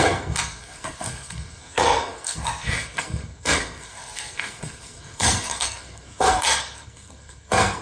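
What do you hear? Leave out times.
A blade chopping again and again.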